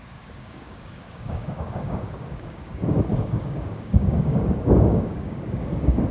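Thunder rolling in about one and a half seconds in, rising to a loud rumble with sharp cracks around the middle, then rumbling off toward the end.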